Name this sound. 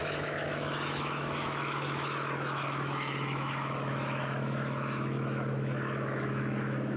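aircraft engine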